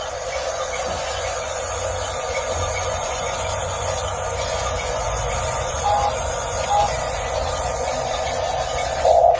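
Huina 569 1/16-scale RC bulldozer driving through loose dirt: a steady whir from its small electric track motors and gearboxes. Two short beeps come about five and a half and six and a half seconds in, and a brief louder burst near the end.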